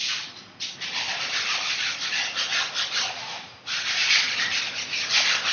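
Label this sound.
paintbrush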